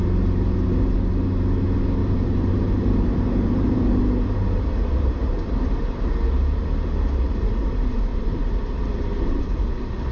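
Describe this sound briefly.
Engine and road noise heard inside a moving car's cabin, with a low engine note that changes pitch in steps as the car drives along.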